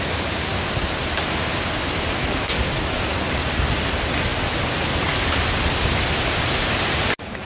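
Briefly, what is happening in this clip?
Steady wind noise: a hiss like wind through tree leaves, with a low rumble of wind on the microphone.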